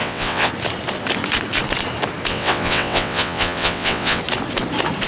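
Quick, regular footfalls of a person running on a dirt path, close up and several strides a second.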